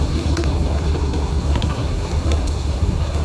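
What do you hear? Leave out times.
Rain falling on creek water and mangrove leaves: a steady wash dotted with scattered sharp drip ticks, over a low steady rumble.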